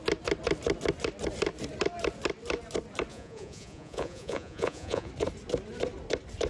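Knife chopping rapidly on a cutting board, about five sharp strokes a second. It pauses briefly around the middle, then resumes a little slower.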